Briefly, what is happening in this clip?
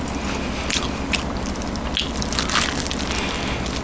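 A person eating fried chicken: crisp crunching bites and chewing, with irregular sharp crackles scattered throughout.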